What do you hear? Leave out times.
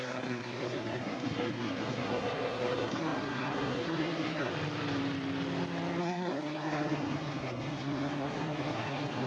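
Several Chevrolet Chevette race cars with four-cylinder engines running hard in a pack. Their overlapping engine notes slide up and down in pitch as the cars pass and go round the track.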